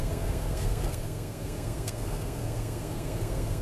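Car driving along a road, heard from inside the cabin: a steady low rumble of engine and road noise.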